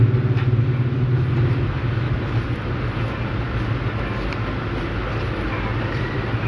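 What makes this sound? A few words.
background rumble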